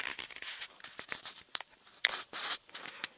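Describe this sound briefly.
Close, irregular scraping and rustling with sharp clicks, like handling noise.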